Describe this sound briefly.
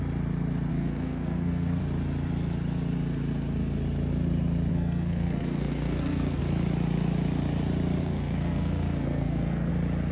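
Engine of a DR Field & Brush Mower running steadily.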